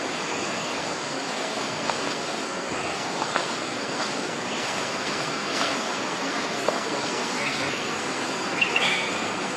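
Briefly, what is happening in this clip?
Outdoor ambience: a steady hiss with a faint, high, steady insect drone, scattered faint ticks, and a few short chirps.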